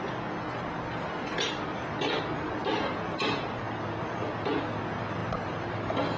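Bamboo pieces of a toy hammock stand knocking and clicking against each other and the tabletop as its feet are fitted together. There are about seven short, sharp knocks at an irregular pace.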